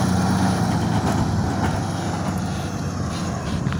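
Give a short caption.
2021 Ram 3500 dually's Cummins turbo-diesel engine working under load as the truck drags a fifth-wheel toy hauler through soft sand, in four-wheel-drive low.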